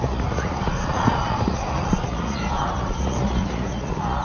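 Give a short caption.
A herd of antelope on the move, with many hoofbeats drumming over the ground and grunting calls scattered through. A steady, pulsing high tone runs behind.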